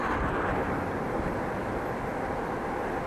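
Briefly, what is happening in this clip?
Wind rushing over the microphone of an action camera on a moving bicycle, with road noise, in gusty wind.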